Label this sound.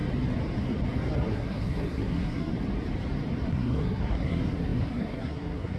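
jet aircraft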